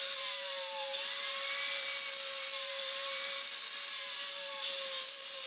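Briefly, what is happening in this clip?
Electric miter saw running and cutting through wooden boards, with a steady motor whine under several long stretches of cutting that are broken by short pauses.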